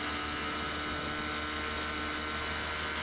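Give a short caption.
1958 Mercury Mk28 two-stroke outboard motor running at idle.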